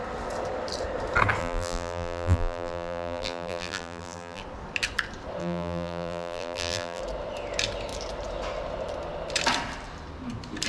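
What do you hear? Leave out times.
Cartridges being pressed one at a time into a 9mm pistol magazine: a series of small, irregularly spaced metallic clicks.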